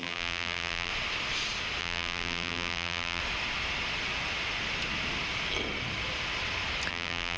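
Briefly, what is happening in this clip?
Steady rushing noise of a Boeing 777-200ER in flight on approach, mostly a hiss.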